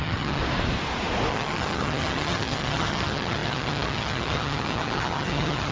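Heavy ocean surf breaking and washing white against the foot of a rocky sea cliff, a steady rush, with wind buffeting the microphone.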